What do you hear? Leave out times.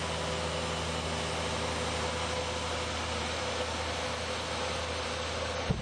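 Bobcat skid loader engine running steadily at high throttle, under load as it holds tension on a pull line to a tree being felled.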